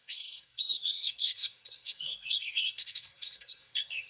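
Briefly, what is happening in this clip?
Oriental magpie-robin singing: a fast, varied run of clear whistles, trills and chirps in short phrases with brief pauses.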